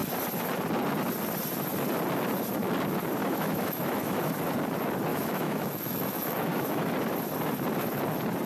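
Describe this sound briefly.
Sikorsky VH-3D Sea King helicopter (Marine One) landing: loud, steady rotor and turbine noise.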